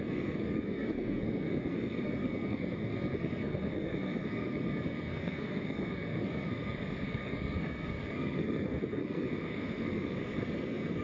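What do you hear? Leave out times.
Engine of a model Rafale jet in flight, recorded from a camera on its fuselage: a steady high-pitched whine over a loud rush of air, holding level through a roll to inverted flight.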